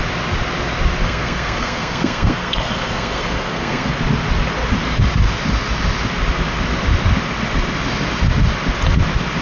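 Electric pedestal fan running steadily, with a few low knocks and one sharp click from handling tools at the bench.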